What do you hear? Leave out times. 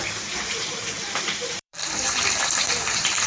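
Sliced onion, capsicum and green chillies sizzling as they fry in oil in a pan: a steady hiss with many small crackles.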